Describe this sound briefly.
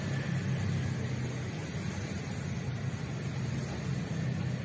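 Steady low rumble of outdoor background noise.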